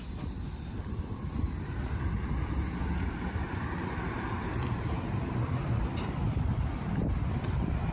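City street traffic passing, with wind rumbling on the microphone. An engine's sound swells through the middle and end, and a few short low thumps come near the end.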